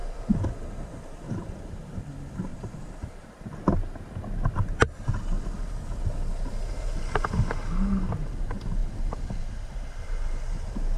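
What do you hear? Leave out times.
Underwater camera sound on a breath-hold dive: a low rumbling water noise with scattered sharp clicks and knocks.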